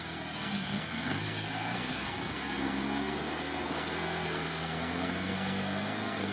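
Lifted MEGA-UAZ off-roader on huge mud tires, its engine revving up and down under heavy load while the rear wheels spin and dig into a steep mud bank, flinging mud.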